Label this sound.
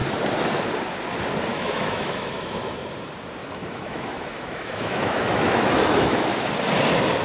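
ocean waves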